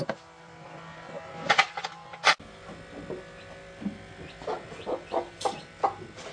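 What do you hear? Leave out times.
Scattered metal clicks, clinks and knocks of hand tools and fasteners as a SYM underbone motorcycle is taken apart.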